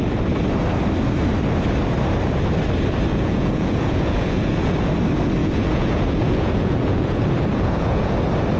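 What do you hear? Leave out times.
Dirt bike engine running under way, mixed with a dense rushing noise.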